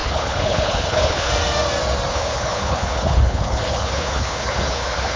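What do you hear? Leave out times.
Lidl QC 360 A1 toy quadcopter's motors and propellers whining in flight, the pitch drifting slightly up and down as the throttle changes. Wind rumbles on the microphone.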